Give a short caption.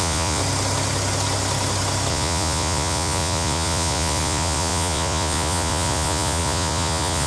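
1998 Mack E7-300 inline-six diesel engine running on a test stand at a steady, unchanging speed, with no revving.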